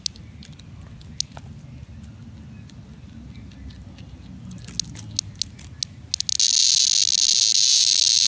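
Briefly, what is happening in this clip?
A cicada, pinned on its back by a hornet, gives intermittent crackly buzzing bursts as it struggles. There are several short bursts.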